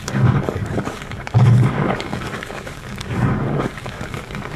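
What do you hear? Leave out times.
Hands crushing and crumbling reformed gym chalk in a bed of loose chalk powder: an irregular run of bright, gritty crunches with soft dull thuds as the powder is pressed.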